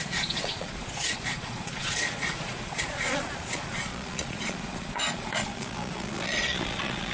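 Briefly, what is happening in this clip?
Kitchen knife dicing tomatoes on a wooden chopping block: irregular sharp knocks of the blade on the wood over a low background rumble.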